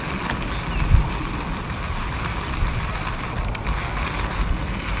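Wind rumbling steadily on the phone's microphone while a baitcasting reel is wound in, with a few faint bird chirps and small clicks.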